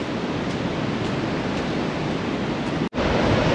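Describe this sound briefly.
Steady rushing noise of sea wind and ocean surf.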